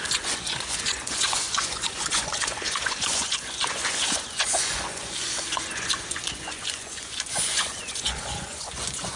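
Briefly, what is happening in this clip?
Pigs rooting and chewing at the ground, heard faintly as many small, irregular clicks and crunches.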